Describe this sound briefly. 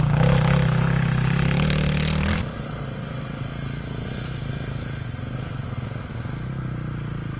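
Dirt bike engines revving over rough ground, the pitch rising and falling with the throttle.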